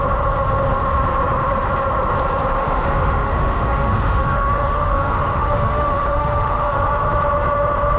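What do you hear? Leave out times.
Ariel Rider X-Class electric bike under way.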